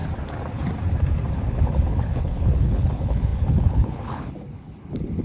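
Low rumbling noise of wind buffeting the microphone, dropping away about four and a half seconds in to a quieter background with a few faint knocks.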